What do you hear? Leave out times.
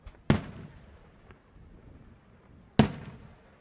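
Daytime fireworks shells bursting in the sky.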